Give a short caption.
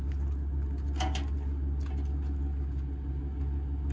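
Pickup truck engine idling as a steady low hum, with a few scattered knocks of wood being handled (the saw-blade crate and a plank against the tailgate).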